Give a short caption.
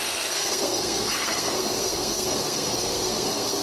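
Flux-cored arc welding against a loud, steady mechanical drone.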